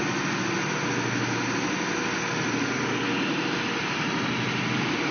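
WEKA electric diamond core drill running steadily, its water-cooled core bit grinding down through concrete.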